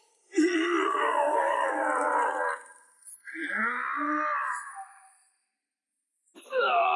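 Wordless straining groans and cries from a voice actor, three of them, each one to two seconds long, with silence between.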